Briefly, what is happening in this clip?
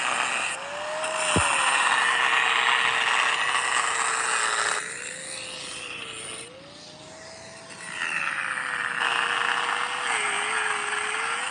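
Electric angle grinder cutting steel rebar stubs: a steady motor whine over the harsh hiss of the disc biting into the steel. The motor pitch rises several times as the disc eases off the bar.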